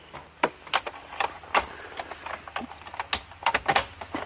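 Plastic clicks and snaps as a dashboard air vent of a Lexus LX470 is worked into its opening and its locking tabs clip into place. The clicks are irregular, with several close together near the end.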